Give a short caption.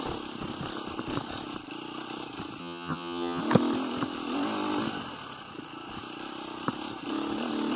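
125cc motorcycle engine running under way, its note rising and falling with the throttle. Scattered short clicks and knocks are heard over it.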